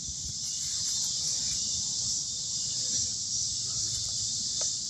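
Steady outdoor insect chorus, a continuous high shrill hum, with a low rumble underneath.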